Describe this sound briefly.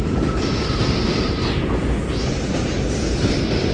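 New York City Subway train running through an elevated station, its wheels rumbling steadily on the rails.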